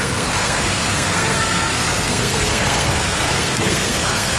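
Steady rush of water pouring from a mushroom-shaped pool fountain and splashing into the pool.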